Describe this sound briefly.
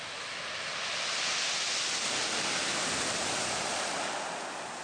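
Waves breaking on a pebble (shingle) beach and washing up and back over the stones.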